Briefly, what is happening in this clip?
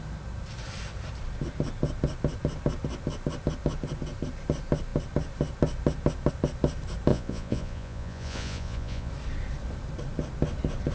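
Coloured pencil (Faber-Castell Polychromos) scratching across paper in runs of quick, short strokes as fur lines are flicked in with firm pressure, with a few brief pauses between runs.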